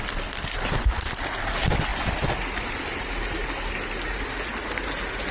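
Water trickling and dripping off a wet fishing net as it is handled and lifted. Two sharp knocks come about a second and one and a half seconds in, the second one the loudest.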